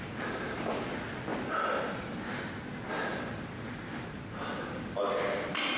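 A man breathing hard between sets, then a few sharper, louder breaths about five and a half seconds in as he braces over a barbell.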